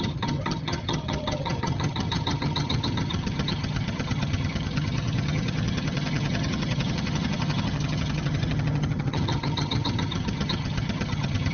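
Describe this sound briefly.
Tractor engine running steadily with a rapid, even putter that swells a little now and then.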